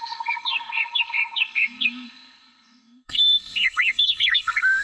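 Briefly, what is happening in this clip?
Small songbirds chirping and singing in quick repeated notes over a steady, rapid trill.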